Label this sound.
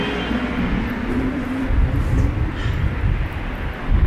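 street ambience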